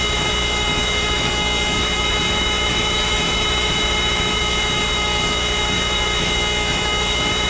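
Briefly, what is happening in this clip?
Coast Guard rescue helicopter running at a hover, its engine and rotor noise a steady, unchanging drone with a low rumble and several fixed high whining tones, heard from a camera mounted on the aircraft.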